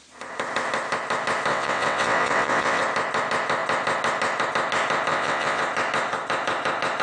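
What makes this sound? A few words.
knife chopping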